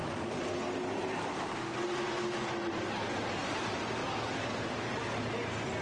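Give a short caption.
A field of sprint cars' V8 engines running at race speed on a dirt oval, heard as a steady, loud din of engine noise.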